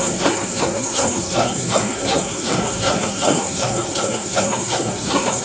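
Steady, even ticking, about four ticks a second, over a faint high steady hiss.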